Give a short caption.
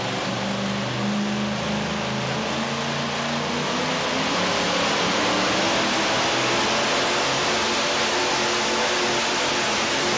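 Super modified 2WD pulling truck's engine running at full throttle under the load of the sled, loud and dense with the pitch wavering.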